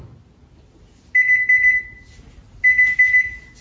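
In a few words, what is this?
oven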